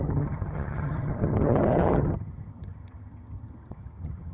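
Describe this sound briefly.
Wind buffeting the camera microphone in loud, uneven gusts, with some handling rustle.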